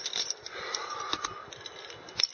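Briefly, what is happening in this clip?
Carabiners and cams on a climbing harness clinking in short irregular clicks, with repeated breaths from the climber.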